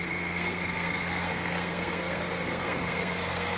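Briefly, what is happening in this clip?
Versatile 280 tractor's diesel engine running steadily as it pulls a Houle manure tanker.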